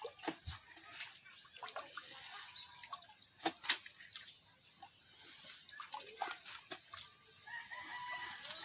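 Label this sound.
rooster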